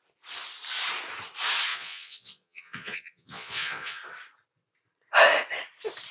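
A person moving about and handling things: a few short bursts of rustling and shuffling, separated by silent gaps, with the loudest burst about five seconds in.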